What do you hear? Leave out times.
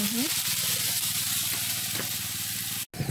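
Fish and sliced potatoes sizzling on foil on a hot grill.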